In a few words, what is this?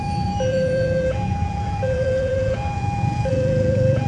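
level crossing alarm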